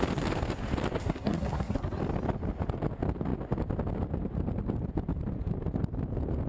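Heavy wind buffeting the microphone of a camera mounted outside a moving off-road vehicle, over the rumble of driving at speed on a desert track. The upper hiss thins out about two seconds in.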